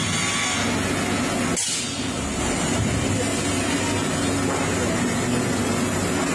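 Gantry CNC machining centre running steadily, with a short, sharp burst of noise about two seconds in, the loudest thing heard.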